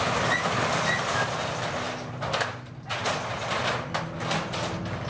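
Corrugated steel roll-up shutter door being pushed up by hand, its slats rattling loudly in the tracks, with a brief pause about two and a half seconds in before a second push.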